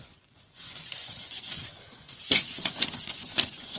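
Paper and a folder being handled and shuffled: a steady rustling from about half a second in, with a few sharp clicks and taps partway through.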